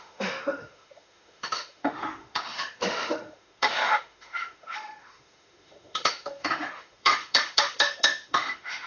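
Metal spoon scraping onions out of a skillet: a run of irregular scrapes and clinks of metal on the pan, coming faster near the end.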